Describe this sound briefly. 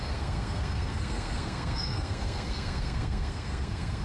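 LNER Azuma bi-mode train approaching on diesel power, its engine hum rising as it nears.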